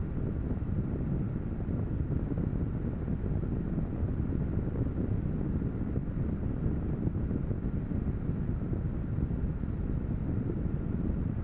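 Car engine idling, heard from inside the cabin as a steady low rumble with a faint hiss above it.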